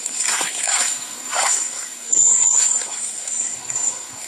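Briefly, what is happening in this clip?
A wild boar grunts as it wallows in a muddy puddle.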